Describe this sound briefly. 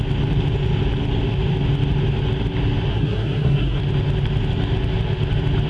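Tugboat's diesel engine running steadily at low revs, a low, even drone with a constant hum.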